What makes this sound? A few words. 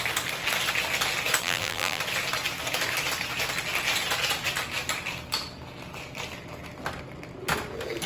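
cocktail shaker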